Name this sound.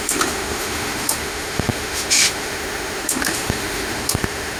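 servo motor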